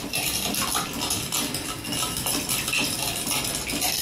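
Fork whisking a runny egg, oil and water mixture in a glass bowl: a quick, even run of faint clicks as the tines strike the glass.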